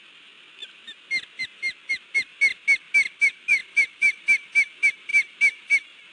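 Female osprey alarm calling on her nest: a rapid series of about twenty sharp whistled calls, about four a second, growing louder over the first two seconds and then holding steady until they stop near the end.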